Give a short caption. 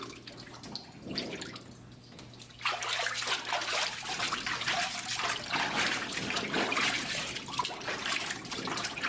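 Water sloshing and splashing in a hydrographic dipping tank as a dipped helmet is worked through the water and lifted out.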